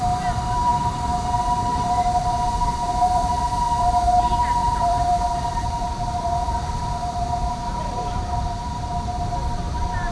In the Plaza, Children were playing ball, Traffic Sound
Banqiao District, New Taipei City, Taiwan, July 2015